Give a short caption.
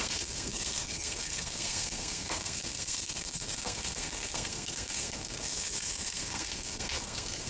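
Egg fried rice sizzling in a frying pan as a slotted spatula stirs and turns it. A steady hiss is broken by scattered sharp clicks of the spatula against the pan.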